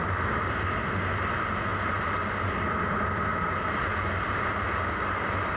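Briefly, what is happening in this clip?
Honda CB1000R's inline-four engine running under a steady rush of riding wind, recorded on the moving bike.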